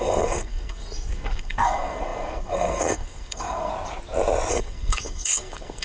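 A person slurping soup off a spoon, about five short slurps in a row, then a few sharp clicks and taps near the end.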